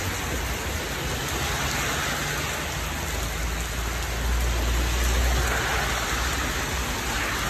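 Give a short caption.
Heavy rain pouring steadily onto a street and tree leaves.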